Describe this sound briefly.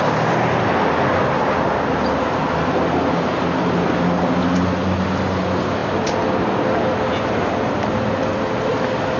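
City street traffic: cars driving past.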